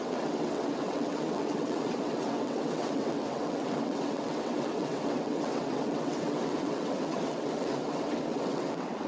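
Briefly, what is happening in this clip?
Water gushing and splashing up out of the ground at a sinkhole, a steady rushing noise.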